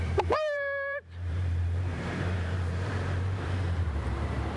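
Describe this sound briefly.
Roosters crowing.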